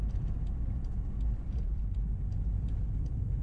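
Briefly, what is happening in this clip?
Inside the cabin of a 1990 Toyota Land Cruiser FJ62 on the move: its 4.0-litre 3F-E straight-six engine runs steadily under a constant road rumble.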